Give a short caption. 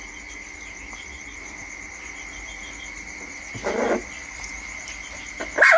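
A 20-day-old Rottweiler puppy giving about half a dozen scattered, high-pitched little barks, several sliding down in pitch.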